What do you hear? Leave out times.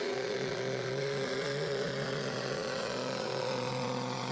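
Pulling pickup truck's engine running flat out under load while it drags the weight sled, its note held steady.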